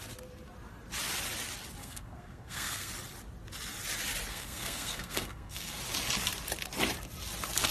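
Foamy green slime in a plastic bowl being pressed flat by hand and then kneaded, giving bursts of crackling, squishing noise. Sharper crackles and clicks come thickest near the end, as both hands squeeze it.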